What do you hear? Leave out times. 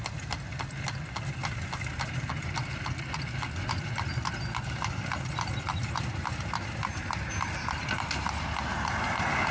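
A horse's hooves clip-clopping in a steady rhythm, growing louder as the horse approaches.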